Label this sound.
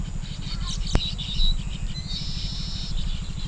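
bird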